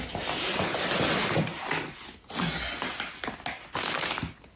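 Rustling with scattered light knocks and clicks: yarn and things around it being handled as a skein of yarn is brought out.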